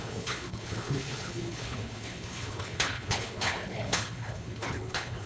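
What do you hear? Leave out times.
Metal spatulas clacking and scraping on a steel teppanyaki griddle as fried rice is stirred and chopped.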